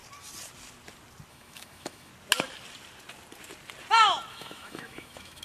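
Sharp smack of a softball striking a bat or glove about two and a half seconds in, then a loud short shout from a person on the field about a second and a half later.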